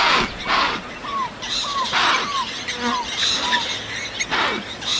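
A bird calling: about five short chirps, each rising then falling, spread over a few seconds, over faint hiss and soft rustling swishes.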